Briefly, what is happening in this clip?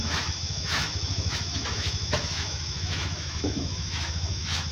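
Steady high-pitched chirring of crickets over a low steady hum, with scattered faint clicks and knocks.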